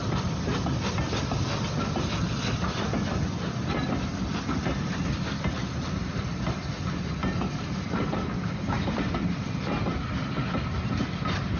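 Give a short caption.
Steam-hauled passenger train of coaches rolling past at close range, with Bulleid Pacific steam locomotives at front and rear: a steady rumble with the wheels clicking over and over.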